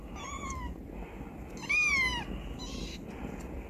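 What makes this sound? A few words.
kitten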